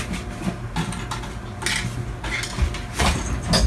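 Cats moving about: faint scattered ticks and light scuffs, with a few louder brushing noises in the second half.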